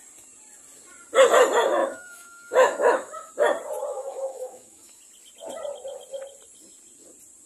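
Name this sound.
dog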